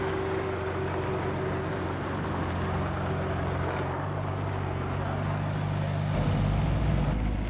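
Ferrari 458 Italia's 4.5-litre V8 running at low revs as the car pulls away, then a deeper, steady V8 idle, the Mercedes-Benz SL 63 AMG's 6.2-litre V8, comes in and grows louder about six seconds in.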